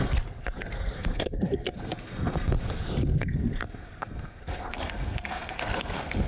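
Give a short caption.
Water rushing and splashing against a surfboard right by a GoPro Hero 7, with wind on the microphone.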